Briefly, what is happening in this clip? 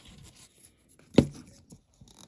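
Fingers working a small plastic dashboard part into a diecast metal model car body.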